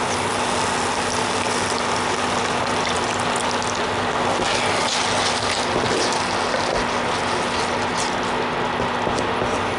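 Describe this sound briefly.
Kimchi risotto simmering and sizzling in a nonstick frying pan, with a wooden spatula stirring and tapping against the pan. Scattered small pops and clicks sit over a steady hiss.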